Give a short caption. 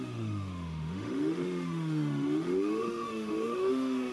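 Homemade optical multi-disc engine-sound generator imitating a Subaru EJ20 flat-four with equal-length exhaust, being blipped: the engine note rises and falls in pitch in a string of rev blips, several in quick pairs. A steady high whine runs under the later blips.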